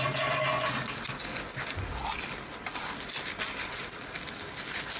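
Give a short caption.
Rusty burner tube of an antique gas heater being handled and worked loose by gloved hands.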